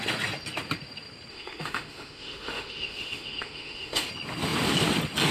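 Lumps of mangrove charcoal knocking and clattering as they are handled and packed by hand into a sack: a few separate knocks, the loudest near the end.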